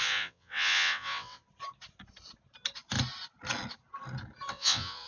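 Princess 300 manual typewriter being typed on: about five separate keystrokes from about three seconds in, each typebar striking the platen with a sharp clack. Two short hissing sounds come before them near the start.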